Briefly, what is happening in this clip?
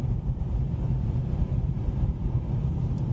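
A car driving on a city road.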